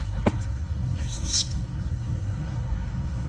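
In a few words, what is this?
monkey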